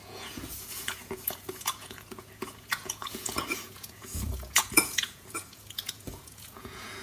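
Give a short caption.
A person chewing a mouthful of soft microwaved omelette, with scattered light clicks of a metal knife and fork against a plate.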